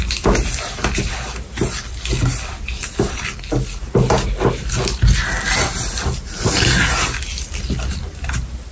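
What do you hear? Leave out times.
Silicone spatula stirring and scraping a thick paste of sour cream, cocoa and sugar in a stainless steel saucepan: faint, irregular soft scrapes and light taps against the pan.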